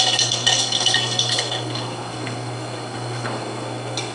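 Ice cubes clinking and rattling against a drinking glass for about the first two seconds as it is lifted and tilted, then a single light click near the end.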